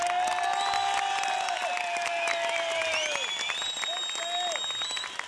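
Audience applauding, with a long drawn-out shout and high, shrill whistles over the clapping, beginning as the fiddle-and-accordion folk band's tune ends.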